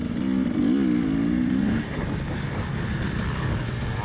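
Racing engine running under load, its pitch rising and falling about a second in, then running on a little quieter and rougher.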